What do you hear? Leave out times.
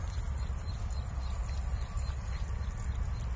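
Steady low rumble of wind buffeting a phone microphone.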